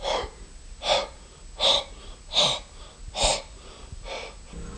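A man taking sharp, rhythmic breaths through his open mouth, six in a row at a steady pace of a little more than one a second, the last one fainter.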